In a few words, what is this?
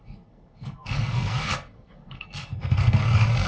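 knife sharpener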